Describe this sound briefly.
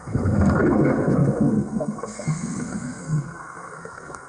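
Scuba diver's regulator breathing heard underwater.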